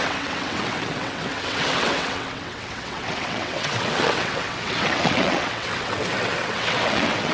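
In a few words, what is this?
ocean waves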